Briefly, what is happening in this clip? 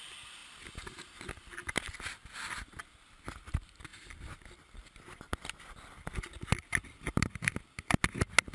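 Handling noise on a GoPro Hero HD camera in its housing: irregular knocks, taps and scrapes as it is held and fitted to its mount.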